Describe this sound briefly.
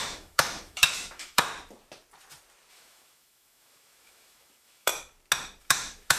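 Julia Kalthoff carving axe hewing a green maple spoon blank on a wooden chopping block.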